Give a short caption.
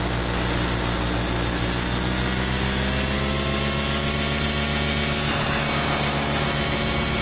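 Paramotor engine and propeller running in flight, heard close up from the harness. Its pitch drops and rises several times as the throttle is eased and opened again.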